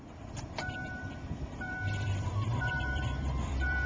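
Ford F-150 engine cranking, catching and settling into a steady idle, heard from inside the cab. A high beeping tone repeats about once a second as it runs.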